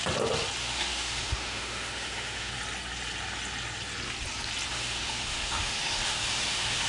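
Bacon sizzling in a frying pan on the stove, a steady crackling hiss of fat. A brief louder sound stands out about half a second in.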